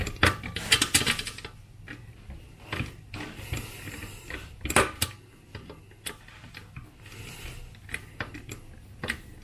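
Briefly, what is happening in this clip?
Hand screwdriver driving a screw into the metal cross base of a floor fan, with many irregular clicks and taps of metal parts.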